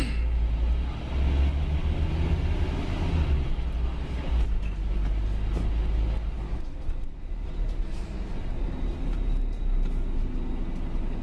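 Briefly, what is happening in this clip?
Scania N230UD OmniCity double-decker bus heard from inside while driving.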